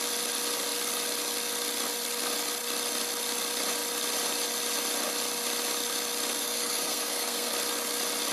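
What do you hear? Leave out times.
Sherline milling machine running, its spindle motor giving a steady whine.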